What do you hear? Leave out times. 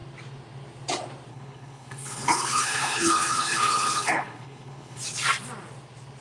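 Air-powered orbital sander working a steel motorcycle fuel tank.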